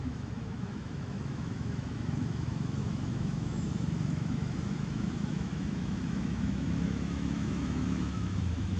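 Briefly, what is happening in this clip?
Steady low rumbling outdoor background noise with no distinct events, like distant traffic.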